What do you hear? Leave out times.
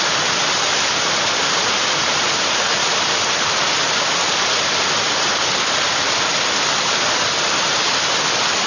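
Small forest waterfall pouring over rocks into a pool: a steady, unbroken rush of falling water, strongest in the high, hissing range.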